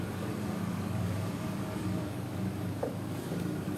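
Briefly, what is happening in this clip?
Low, steady engine drone of a nearby motor vehicle.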